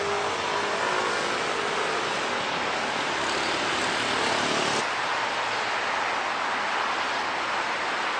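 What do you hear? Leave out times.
Steady urban traffic noise over a river.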